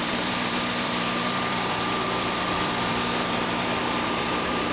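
An engine running steadily with a constant hum over a noisy drone, holding one pitch with no revving.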